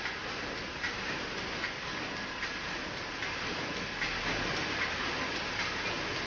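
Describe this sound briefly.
Hexagonal wire netting machine running, a steady metallic clatter with regular sharp clacks as its pinions twist the wires into double-twist mesh.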